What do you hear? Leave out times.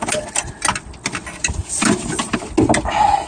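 Hands working metal wire ring terminals and a nut onto a stud, with irregular small clicks and knocks, and a sleeve brushing close to the microphone.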